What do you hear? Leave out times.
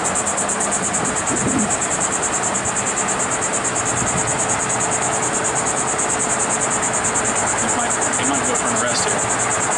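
Insects trilling outdoors.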